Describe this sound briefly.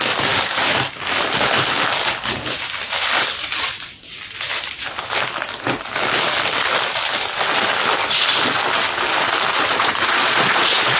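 Plastic packaging of a diamond painting kit crinkling and rustling on and off as it is handled and unwrapped.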